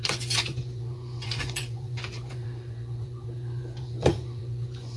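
Scattered light clicks and taps of small plastic and metal parts being handled and fitted inside the body of a Zebco One Classic spincast reel during reassembly, the sharpest click about four seconds in, over a steady low hum.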